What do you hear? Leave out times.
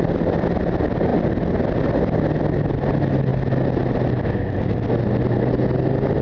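Motorcycle engine running under way.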